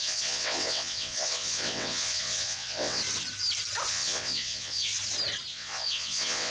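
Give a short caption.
Elephants feeding on a pile of cut grass and chopped fruit: leaves rustling and fruit crunching as they pick it up and chew, a dense, irregular run of short crackles and snaps.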